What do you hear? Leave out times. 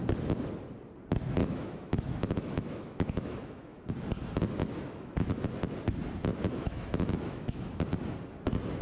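T-Sky CT5004902 49-shot firework cake firing shot after shot, each shell breaking in the air as a triple break of two salute bangs and one colour burst. The result is a rapid, unbroken string of loud bangs.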